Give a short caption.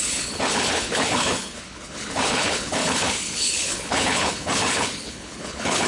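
Freight train cars rolling past.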